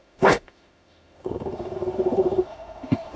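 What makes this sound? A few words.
dog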